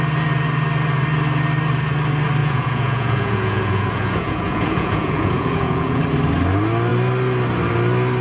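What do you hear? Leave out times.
Snowmobile engine running under way.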